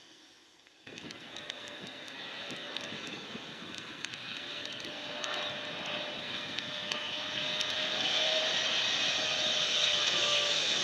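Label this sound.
jet airliner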